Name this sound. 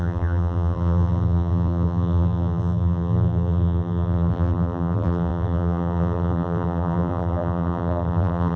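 car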